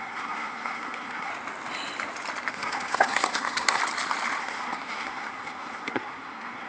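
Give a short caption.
Snowmelt runoff flowing steadily over a low weir and around stepping stones.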